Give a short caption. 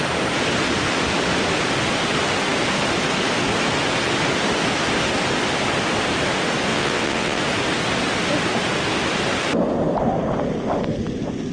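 Steady rushing of a waterfall pouring into a pool.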